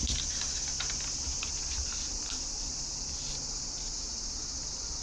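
Origami paper being folded and creased flat by hand: a scattering of light paper clicks and taps, most of them in the first three seconds, over a steady high-pitched hiss.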